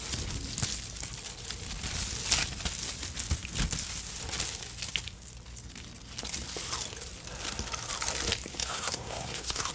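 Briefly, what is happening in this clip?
Edible film tape crinkling and tearing as it is pulled, twisted and handled close to the microphone.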